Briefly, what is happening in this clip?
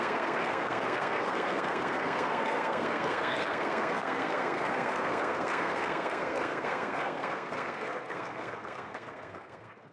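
An audience giving a standing ovation.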